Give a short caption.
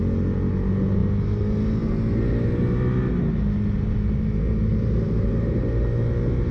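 Honda RS150 (Sonic 150) single-cylinder engine running through a Suzuki Raider R150 Fi stock exhaust under way: the revs climb in each gear and drop at the shifts, several times over.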